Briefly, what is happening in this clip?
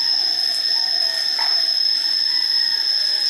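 A steady high-pitched drone of insects, unbroken throughout. Under it, now and then, faint scrapes and knocks of a hand tool digging into dry soil.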